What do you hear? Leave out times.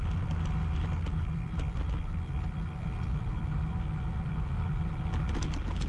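Wind buffeting a riding cyclist's GoPro 8 microphone: a steady low rumble.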